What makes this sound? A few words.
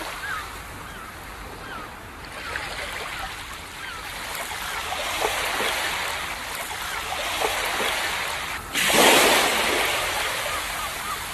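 ocean waves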